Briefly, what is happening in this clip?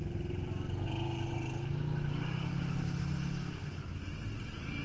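ATV engine running, its pitch rising and falling over and over as the throttle is worked, with a few short knocks along the way.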